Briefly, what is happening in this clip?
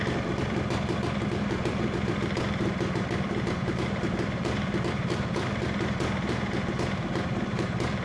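Montesa Cota 260 trials bike's single-cylinder two-stroke engine idling steadily after a cold start, with a regular beat of firing pulses. The idle is very low, which the owner takes as a sign of good compression and no air leaks in the freshly rebuilt engine.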